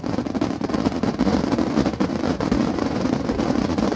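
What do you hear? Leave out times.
Fireworks finale barrage.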